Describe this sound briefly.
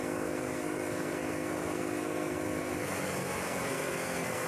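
Motorboat engine running steadily at towing speed, its pitch dipping slightly and recovering a few times, over a steady rush of churning water.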